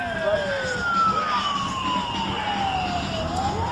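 A siren wailing in a slow cycle: its pitch falls steadily for about three seconds, then starts to rise again near the end.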